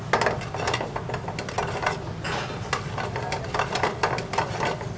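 Metal ladle stirring chicken being dry-roasted with spices in a frying pan over a low gas flame. Repeated scrapes and knocks against the pan come a few times a second over the sizzle, with a steady low hum underneath.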